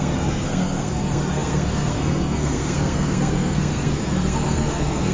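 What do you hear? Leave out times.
Steady low drone of a boat's engine heard from on board, mixed with the rush of water.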